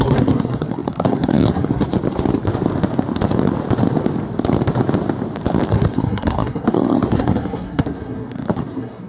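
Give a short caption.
Professional fireworks display: aerial shells bursting in rapid succession with crackling.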